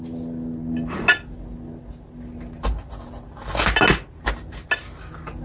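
Kitchen knife cutting jalapeño peppers in half on a cutting board: a few sharp knocks and taps of the blade on the board, the loudest cluster about four seconds in, over a faint low steady hum.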